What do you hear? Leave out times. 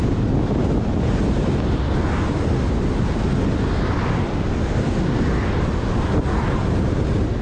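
Steady wind buffeting on the microphone over the low rumble of a car driving at road speed.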